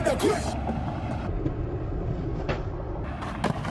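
Skateboard rolling on concrete, a steady low rolling noise, with two sharp clacks of the board, the second and louder one a little before the end.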